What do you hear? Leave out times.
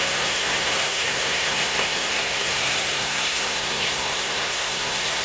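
Jigsaw with a LENOX blade cutting through metal, running loud and steady.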